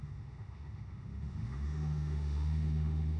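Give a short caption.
Car engines revving as cars pull away one after another.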